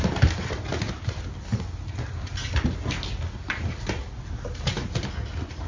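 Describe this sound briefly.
Several puppies play-fighting: irregular scuffles, knocks and small puppy sounds as they tussle, with a steady low hum underneath.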